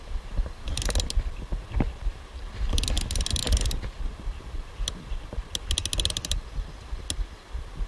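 Metal pincers bouncing against a GoPro's plastic housing, rattling in three short bursts of rapid clicks, with a few single clicks between, over a steady low rumble.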